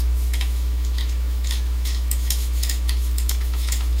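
Light, irregular clicking at a computer desk, several clicks a second, over a steady low hum.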